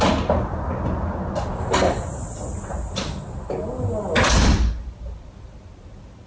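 Knocks and clicks of an interior door being handled, with a louder thud about four seconds in.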